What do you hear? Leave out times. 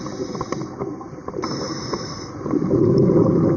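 Scuba diver breathing through a regulator underwater: short hissing inhales alternating with longer gushes of exhaled bubbles, about five breaths.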